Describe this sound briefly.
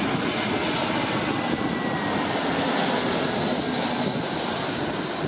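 Airbus A321 twin-engine jet airliner on final approach with its landing gear down, passing low overhead: a steady jet rumble and rush.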